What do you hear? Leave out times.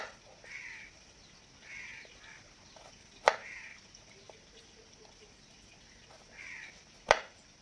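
Serrated kitchen knife cutting karonda berries in half on a wooden chopping board.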